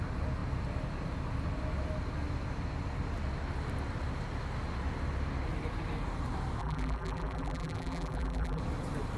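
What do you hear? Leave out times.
Steady road and traffic noise heard from a moving open-top tour bus.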